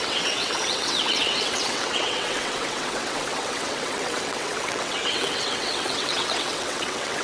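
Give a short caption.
Steady rushing of a stream.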